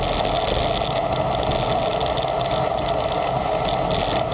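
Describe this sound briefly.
Steady wind rush and tyre noise on an action camera's microphone, carried on a road bicycle riding at speed in a group.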